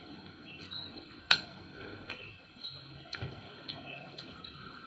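Eating sounds of someone eating rice with the hand: scattered wet clicks and smacks of chewing and fingers on the plate, with one sharper click about one and a half seconds in.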